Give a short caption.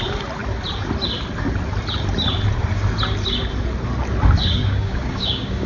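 A bird chirping over and over.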